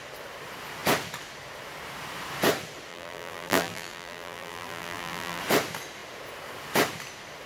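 Six single shots from a 10.5-inch AR-style rifle, fired at an uneven pace about one to two seconds apart, each a sharp crack with a short tail. A steady hiss runs underneath.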